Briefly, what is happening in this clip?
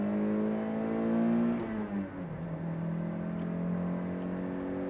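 Toyota 4A-GE twin-cam four-cylinder engine of a 1989 MR2 pulling hard under full throttle through a new stock-replacement exhaust, heard from inside the cabin.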